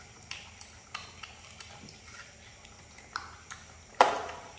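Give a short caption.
Scattered light clinks and knocks of dishes and cutlery being handled.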